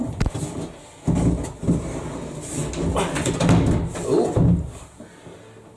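A large plywood box knocking and scraping against wooden cabinetry as it is manhandled down into a boat's bilge. A man's straining voice, without words, is heard in the middle of it.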